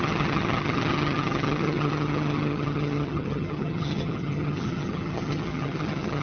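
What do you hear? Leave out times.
New Holland tractor's diesel engine idling steadily.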